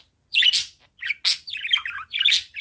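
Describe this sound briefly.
Budgerigar warbling.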